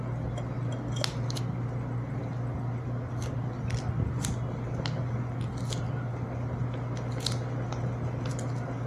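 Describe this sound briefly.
Small plastic sachet of dishwashing liquid squeezed out into a plastic bottle: faint crinkling and scattered small clicks over a steady low hum.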